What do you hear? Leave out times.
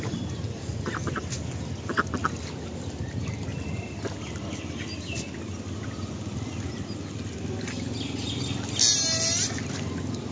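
Ducks calling now and then over a steady low background noise.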